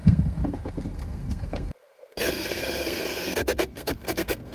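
Cordless drill boring a cable hole through the timber floor with a larger bit, its motor running under load. The sound drops out briefly about two seconds in, then the drill runs steadily again, and a quick run of sharp clicks follows near the end.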